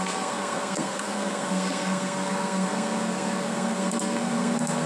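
Computer mouse clicks over a steady electrical hum: one click about half a second in, then two quick pairs of clicks around three and a half and four and a half seconds in.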